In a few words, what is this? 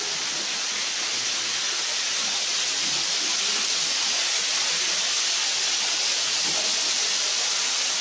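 waterfall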